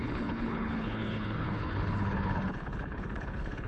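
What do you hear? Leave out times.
KTM motorcycle being ridden, its engine running under way.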